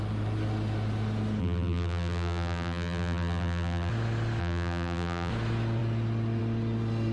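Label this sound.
mower engine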